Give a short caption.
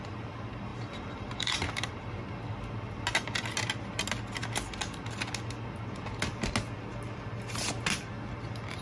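Handling a plastic CD jewel case and leafing through its paper booklet: scattered light clicks, taps and paper rustles, a few of them sharper, over a steady low hum.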